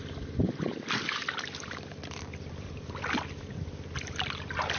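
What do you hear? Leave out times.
Hands splashing and squelching in shallow muddy rice-paddy water while groping for catfish, in short irregular bursts, over a steady low hum.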